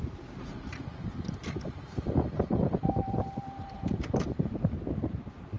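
Handling noise in a car's cabin as the camera is moved about: a run of short knocks and rustles from about two to five seconds in, with a single steady beep lasting about a second in the middle.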